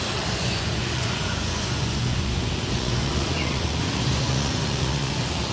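A vehicle engine running steadily, a low drone with no breaks.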